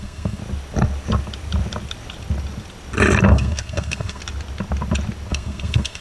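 Quick footsteps on a dry dirt trail, low thumps a few times a second, with dry brush scratching against the player's gear. There is one louder, brief rush of noise a little past halfway.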